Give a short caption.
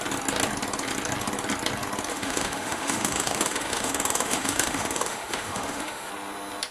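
Electric hand mixer running steadily at low speed, its beaters churning butter into a beaten egg and sugar mixture in a glass bowl.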